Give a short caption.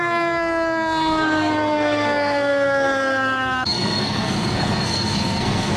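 Fire engine siren wailing: it falls, rises again.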